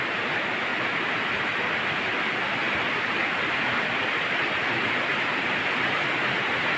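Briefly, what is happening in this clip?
Heavy tropical rain falling steadily on a wet road and grass, a dense even hiss.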